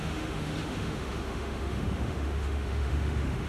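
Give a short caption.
Plow truck engine running as the truck works the lot.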